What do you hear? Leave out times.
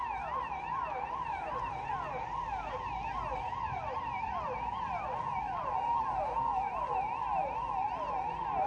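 Sirens of arriving motorcade escort vehicles. One siren warbles fast and steadily up and down.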